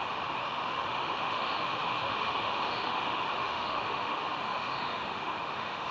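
Steady outdoor background hiss with no clear single source, with a few faint, short high chirps scattered through it.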